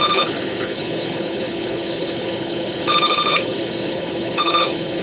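Bench multimeter's continuity beeper giving three short beeps: one at the start, one about three seconds in, and a shorter one about a second and a half later. Each beep signals continuity to ground as the probe touches a capacitor on the water-damaged phone board.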